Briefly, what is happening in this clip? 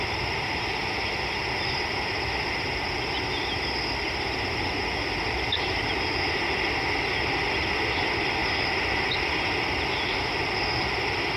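Outdoor bush ambience: a steady high insect drone over an even hiss. A few short, sharp bird chirps come singly.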